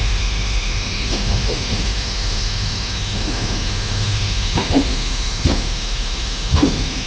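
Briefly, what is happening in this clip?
Automatic rapid test kit assembly machine running, with a low hum and its mechanisms clicking and knocking irregularly.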